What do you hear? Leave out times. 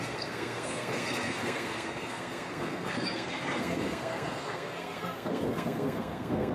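Passenger train departing.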